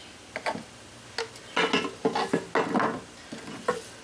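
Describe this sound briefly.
PVC pipe and plastic fittings clicking and knocking, irregularly, as they are handled and pushed together for a dry test fit, with pieces tapping on a wooden workbench.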